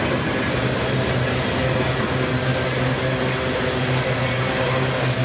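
A diesel freight locomotive running, giving a loud, steady engine drone.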